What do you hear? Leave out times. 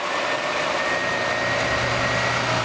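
Diesel lorries pulling away one after another, their engines running under short air-horn toots a few times.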